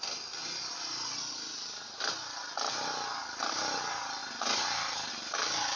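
Godden GR500 speedway bike's 500 cc single-cylinder engine running, its throttle blipped again and again. The revs jump sharply about once a second and fall away after each blip.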